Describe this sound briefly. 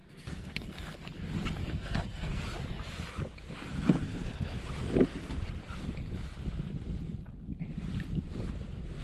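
Wind buffeting the microphone over water lapping against a kayak's hull.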